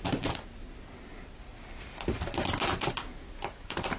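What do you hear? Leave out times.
A cat's paws and claws scrabbling on a carpeted floor as she pounces after a laser dot, heard as several short bursts of quick light clicks and scratches.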